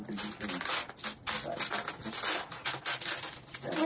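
Loose coins clinking against each other and on a tabletop as they are picked from a pile and stacked by hand: many quick, irregular clicks.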